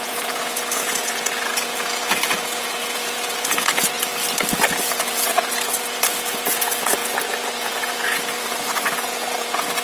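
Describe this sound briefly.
Irregular scratching and tapping of a marker tracing around an old seat cover onto a leather hide, with the leather rustling as it is shifted, over a faint steady hum.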